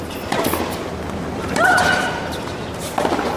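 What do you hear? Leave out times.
Tennis ball bounced on a hard court ahead of a serve.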